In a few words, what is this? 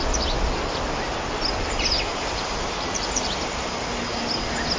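birds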